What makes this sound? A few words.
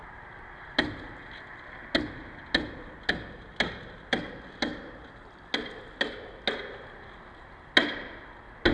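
knocking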